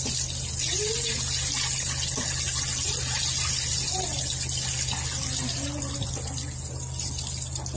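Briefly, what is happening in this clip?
Water poured out of a plastic basin, splashing onto concrete.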